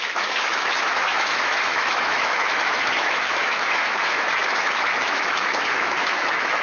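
Audience applauding, many hands clapping together; it starts abruptly and holds at a steady strength.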